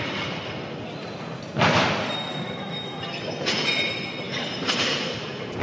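Steady crowd and hall noise in a large gymnasium. A sudden loud burst comes about one and a half seconds in, with smaller bursts about three and a half and four and a half seconds in.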